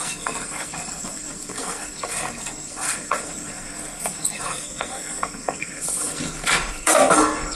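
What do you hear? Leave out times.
Thick garlic chutney paste bubbling and spluttering in a kadai with small popping clicks, while a wooden spatula stirs and scrapes the pan.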